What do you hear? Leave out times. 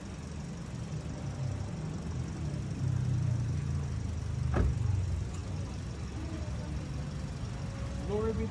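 Low, steady rumble of a car engine idling.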